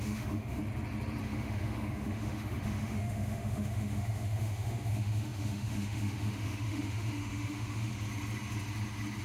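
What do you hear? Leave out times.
1995 Ford Mustang GTS with a 347 stroker small-block V8 idling steadily through a new 3-inch Dynomax Ultra Flo exhaust.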